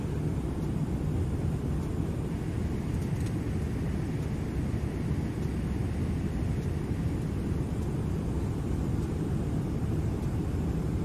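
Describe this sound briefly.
Steady low rumbling cabin noise of a Boeing 777-300ER in cruise flight: engine and airflow noise heard from an economy seat.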